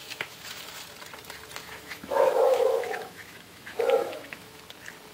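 A cat calling twice: a longer call a little over two seconds in, then a short one about four seconds in.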